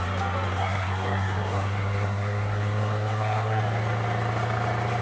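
Scania 144 460's 14-litre V8 diesel engine running under way with a steady low note, heard from inside the truck's cab.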